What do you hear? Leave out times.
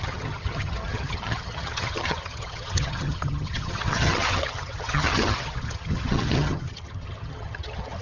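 Wind buffeting the microphone over small waves lapping and splashing against shoreline rocks.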